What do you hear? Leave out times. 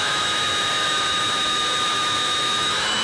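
Bixler 3's electric motor and propeller running in flight: a steady high-pitched whine over rushing noise, its pitch stepping a little a few times as the throttle changes.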